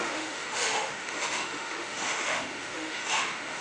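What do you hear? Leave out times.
Irregular scrapes and knocks of sand being tipped from a plastic bucket and worked by hand on a concrete floor.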